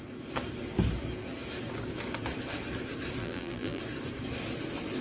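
Paintbrush bristles scrubbing finish into carved wood, a steady scratchy rustle of rapid small ticks. A knock sounds about a second in.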